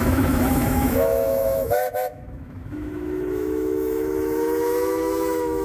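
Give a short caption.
Steam traction engine whistles.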